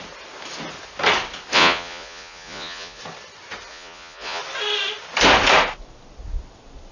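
A wooden door being opened as someone walks out: a sharp latch click about one and a half seconds in, shuffling steps and rustling, a short squeak, then a loud scraping burst near the end.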